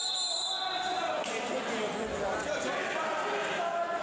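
A referee's whistle blown once, a steady shrill tone lasting about a second just after the start, over spectators' voices; a dull thump on the mat follows a second later.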